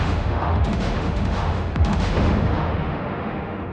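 Artillery salvo and explosions: a sudden heavy boom opening into a dense crackle of blasts over a deep rumble, another sharp blast about two seconds in, then the rumble fading away.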